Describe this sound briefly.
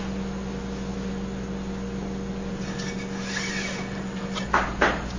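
A steady electrical hum.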